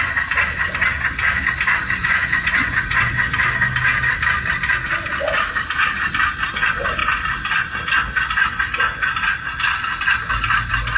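Model steam locomotive running along layout track: a steady, fast clicking rattle from its motor, gearing and wheels on the rails.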